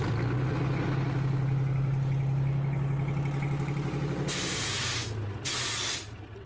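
Detroit Diesel 6V71 two-stroke V6 diesel running at part throttle after starting. About four seconds in, a CO2 fire extinguisher hisses into its intake in three loud blasts, and the engine dies, starved of air.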